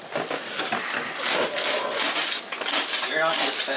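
Indistinct talk from several people in a small room, mixed with small knocks and clatter.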